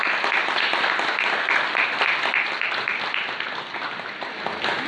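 An audience applauding, many separate hand claps over a general patter, dying away near the end.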